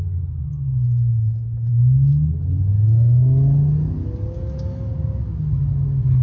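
BMW M5 E60's V10 engine heard from inside the cabin while driving: it rises in pitch twice as the car accelerates, dropping back after each rise, then settles to a steady cruise.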